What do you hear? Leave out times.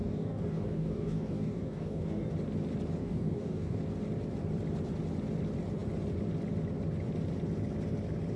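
Steady running noise of a moving vehicle, a low hum with a noisy rumble.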